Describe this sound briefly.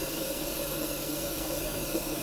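A few light knocks and clicks.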